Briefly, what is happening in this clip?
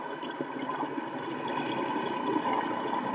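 Underwater sound of a scuba diver breathing through a regulator.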